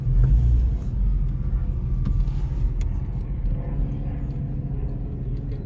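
Low rumble of a car, loudest in the first second and then steady.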